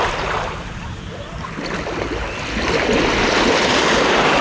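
Small waves washing onto a sandy beach at the water's edge, swelling into a louder wash near the end.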